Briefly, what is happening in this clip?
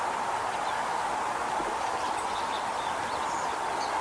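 Small songbirds calling.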